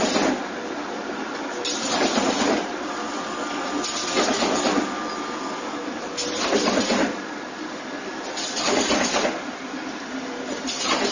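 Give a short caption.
Cardboard partition assembly machine running in cycles.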